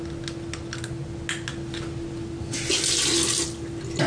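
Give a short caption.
Bathroom sink tap running with a steady hum, and light clicks of dental floss snapping between teeth.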